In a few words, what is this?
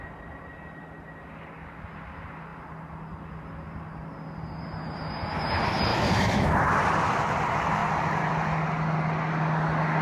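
vehicle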